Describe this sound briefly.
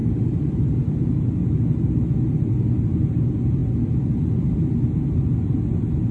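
Steady low roar of engine and airflow noise heard inside a jet airliner's cabin during descent, with a faint steady hum above it.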